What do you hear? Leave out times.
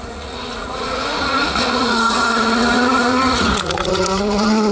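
A rally car's engine revving hard at speed, its note climbing and getting louder.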